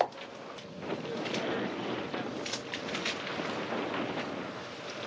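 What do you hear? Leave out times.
Wind buffeting the microphone over choppy sea around a boat.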